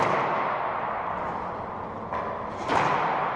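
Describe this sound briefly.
Racquetball play in an enclosed court: the ball cracks off racquets and smacks the walls and floor at irregular intervals, each hit echoing around the court.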